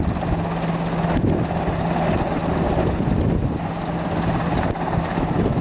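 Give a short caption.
Sikorsky S-92 rescue helicopter hovering low over the sea during a winch exercise, its rotors and turbines making a steady drone with a low hum.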